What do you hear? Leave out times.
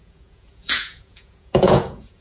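Sharp clicks and knocks of side cutters and electrical cable being handled on a wooden workbench.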